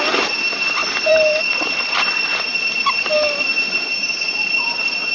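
Young long-tailed macaques giving short squeaky calls, three of them a second or two apart, over a steady high-pitched drone.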